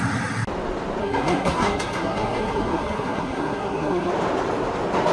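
Train horn blowing and cutting off about half a second in, then a train running over the rails with a steady rumble and wheel clatter.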